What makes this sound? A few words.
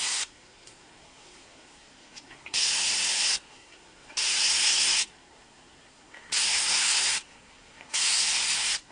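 spray bottle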